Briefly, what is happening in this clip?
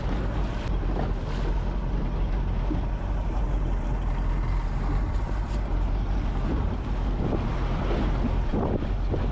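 Wind buffeting the microphone over the steady running of a boat's Johnson 90 outboard motor at trolling speed, with choppy water splashing against the hull.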